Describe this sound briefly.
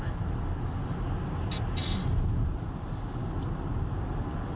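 Car cabin noise while driving at highway speed: a steady low road and engine rumble, with a voice talking at times over it.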